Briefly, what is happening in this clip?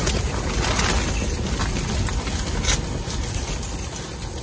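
Low, steady rumble of strong wind buffeting a fabric ice-fishing shanty.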